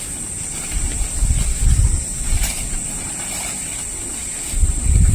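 Steady high-pitched insect chirring, with a few low thumps and bumps about one and a half seconds in and again near the end.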